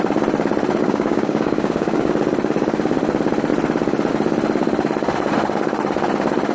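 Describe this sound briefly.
Helicopter rotor and engine noise, a dense steady chopping drone, heard from aboard the aircraft.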